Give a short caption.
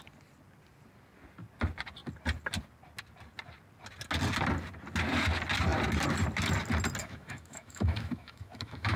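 Kayak paddling.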